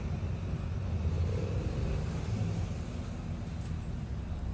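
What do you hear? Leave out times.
Volvo B9TL double-decker bus's six-cylinder diesel engine running under way, with road noise, heard from inside the upper deck.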